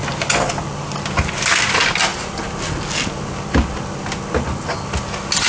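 Aluminium foil tape crinkling and crackling in irregular spells as it is handled and pressed along the sheet-metal edge of an air handler's access opening, over a low steady hum.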